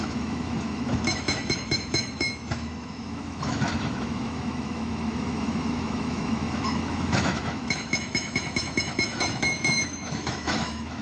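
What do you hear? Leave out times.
Dozco 2200A hydraulic breaker on a Tata Hitachi excavator hammering rock.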